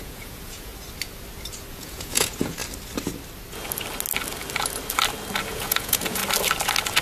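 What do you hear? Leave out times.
Irregular clicks, taps and light scrapes of hands working on a multiturn absolute encoder's metal housing and wire bundles with a screwdriver.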